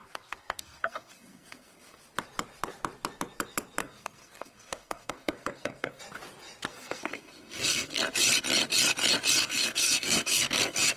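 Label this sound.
rasp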